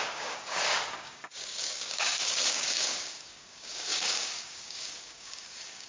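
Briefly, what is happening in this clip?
Hand-sanding the primed surface of a stretched canvas.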